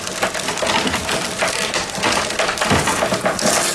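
Willow rods creaking and rustling as they are woven in and out of the upright stakes of a wicker basket: a dense run of small cracks and clicks.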